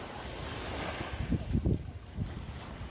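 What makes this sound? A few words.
waves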